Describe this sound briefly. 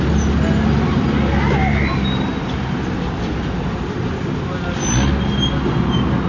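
Road traffic on a street: a steady rumble of passing cars.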